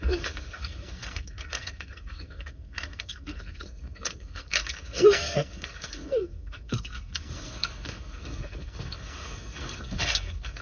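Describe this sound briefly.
Close-up chewing and munching of a sushi roll, with bursts of fine crackle.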